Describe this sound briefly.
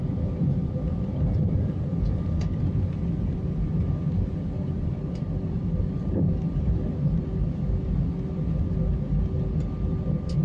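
Cabin of an Airbus A319 taxiing: a steady low rumble with a constant engine hum, and a few faint clicks.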